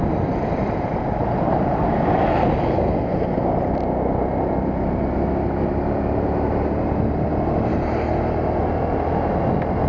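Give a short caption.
JSD100 Chinese cub moped's 97cc four-stroke single-cylinder engine running at cruising speed, heard from an onboard camera under heavy wind rush and road noise. The engine note rises and falls slightly in places as the throttle changes.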